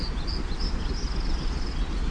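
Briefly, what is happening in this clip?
Steady white noise, heaviest in the low end.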